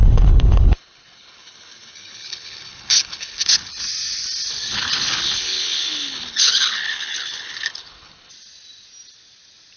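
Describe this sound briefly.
Loud low road rumble inside a moving car.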